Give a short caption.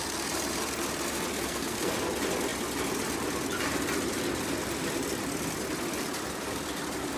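Tractor engine running steadily.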